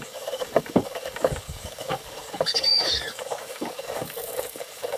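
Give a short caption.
Pencil scratching along a round wooden hiking-stick blank as it is turned on a table, with scattered light taps and knocks of the stick and pencil.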